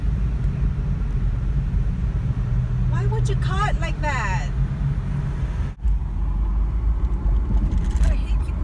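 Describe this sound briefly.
Steady low rumble of road and engine noise inside a car's cabin at freeway speed, with faint voices now and then.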